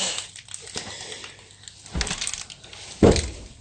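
Food packaging being handled and torn open by hand, crinkling and rustling in short bursts, with one loud thump about three seconds in.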